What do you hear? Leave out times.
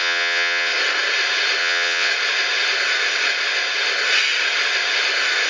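Zimo sound decoder in an LGB model of the HSB 99 222 Harz steam locomotive, playing a steady hiss of steam from the model's loudspeaker while the locomotive stands still.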